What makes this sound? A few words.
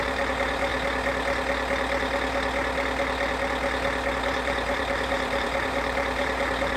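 engine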